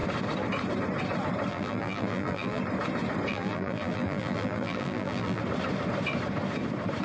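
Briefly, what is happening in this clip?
Steady engine and machine noise.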